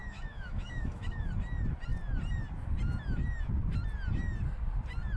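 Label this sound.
bird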